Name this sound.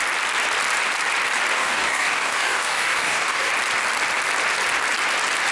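applause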